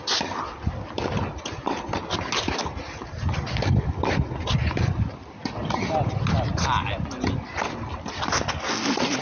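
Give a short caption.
Tennis rally on a clay court: balls struck by racquets with sharp pops.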